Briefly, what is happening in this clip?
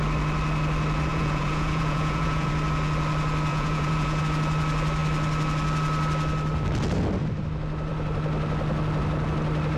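Bell 47 helicopter in flight, heard from inside the cockpit: its piston engine and rotor make a loud, steady drone.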